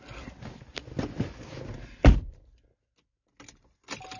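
Inside a 2015 Chevrolet Impala, a steady warning tone stops just after the start, followed by clicks and rustling of hands at the controls and one loud thump a little past two seconds, as the car is switched off to power-cycle it. The same steady tone comes back near the end.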